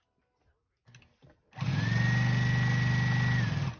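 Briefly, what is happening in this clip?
Electric sewing machine stitching through layered denim in stop-start runs.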